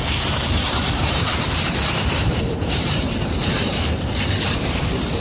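Steady low background noise with faint scattered rustles and small clicks.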